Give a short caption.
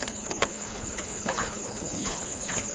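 Crickets trilling in one steady, high, unbroken chorus.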